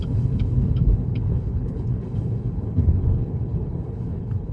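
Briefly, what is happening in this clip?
Cabin noise of a Cadillac ATS driving along a city road: a steady low rumble of tyres and engine.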